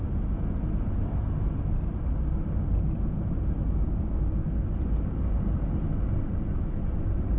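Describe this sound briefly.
Car driving along a highway: a steady low rumble of tyres and engine. Another vehicle passes.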